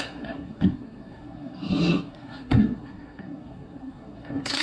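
Click-type torque wrench being pulled on beadlock ring bolts: a couple of sharp clicks, the loudest about three seconds in, which is the wrench breaking over at its set torque of 12 lb-ft. Short rustling noises come between the clicks.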